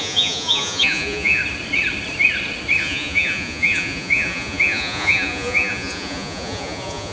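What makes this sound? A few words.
animal call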